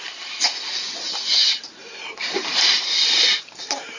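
Small dog biting at the air, its jaws snapping with a few sharp clicks and breathy huffs between.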